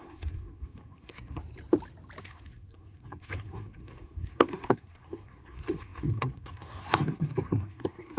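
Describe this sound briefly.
A wooden paddle working a small wooden outrigger canoe: water splashing and lapping along the hull, with irregular sharp knocks of the paddle against the boat.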